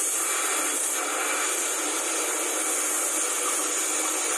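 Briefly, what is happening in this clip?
Oxy-fuel gas torch hissing steadily as its flame works on the rusted steel of the car's door pillar, throwing sparks.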